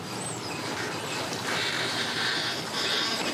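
Pickup truck hauling a boat on its trailer up a wet launch ramp, engine running steadily under load. A louder hissing rush starts about one and a half seconds in as the hull and trailer come up out of the water.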